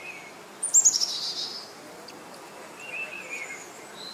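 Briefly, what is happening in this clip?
Several birds calling.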